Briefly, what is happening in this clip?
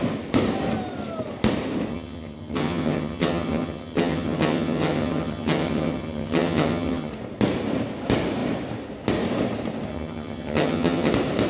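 Many fireworks going off at once: a dense, irregular crackle of bangs and pops with no break, and a few short whistles among them.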